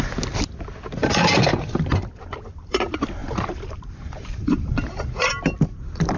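Handling clatter as gear is got out: a rustle, a sharp click about one and a half seconds in, and scattered small knocks and clicks, over a steady low rumble.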